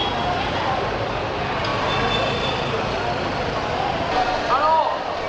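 Busy street noise: motorbikes running past amid a crowd of people talking, with a brief louder call about four and a half seconds in.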